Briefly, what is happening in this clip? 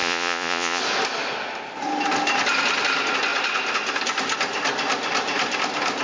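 Power hammer running, its ram pounding rapidly and continuously on a workpiece held in tongs on the bottom die, over a steady machine hum.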